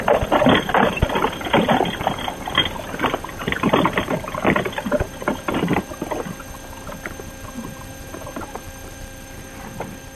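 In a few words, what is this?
paramotor engine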